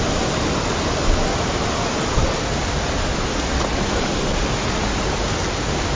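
Steady rush of flowing water, an even hiss with no let-up, with a few brief splashes in the shallows about a third of a second, a second and a half, and nearly two and a half seconds in.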